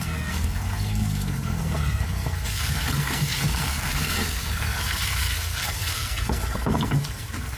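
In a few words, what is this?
water, chicken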